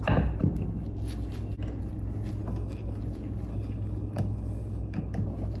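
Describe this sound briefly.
Scattered clicks and knocks of the trolling motor's housing parts and through-bolts being handled and fitted, with a nut driver clinking on the bolt heads.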